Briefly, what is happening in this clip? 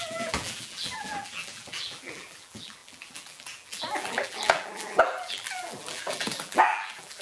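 A litter of eight-week-old Chihuahua-cross puppies playing together, giving many short yips and barks in quick succession.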